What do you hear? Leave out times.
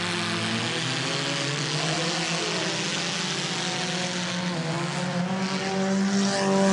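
Engines of several small demolition-derby cars running and accelerating on a dirt track.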